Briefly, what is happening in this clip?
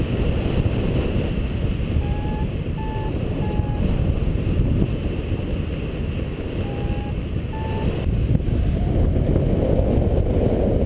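Wind rushing over the microphone as a paraglider flies, loud and steady.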